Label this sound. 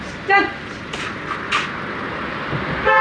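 car horn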